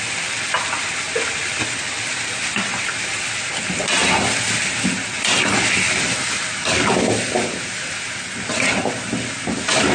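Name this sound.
wok stirring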